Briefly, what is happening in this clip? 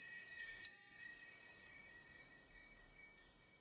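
Tinkling high chimes of an outro sting.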